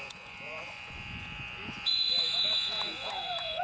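A long, steady high-pitched tone, joined about halfway through by a second, higher and louder tone, with voices shouting underneath.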